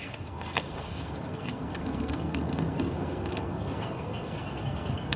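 Craft knife cutting a circle out of a thin plastic drink bottle: scattered small crinkles and clicks of the plastic, with a cluster near the end, over a steady low background hum.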